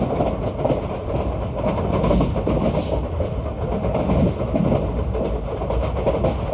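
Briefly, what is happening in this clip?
Indian Railways ICF passenger coach running on the track: a steady rumble with a dense, continuous clatter of wheel clicks and coach rattles.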